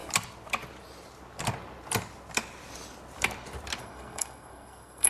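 About ten short, sharp clicks at uneven intervals from a sausage-type caulking gun being pumped to lay beads of sealant.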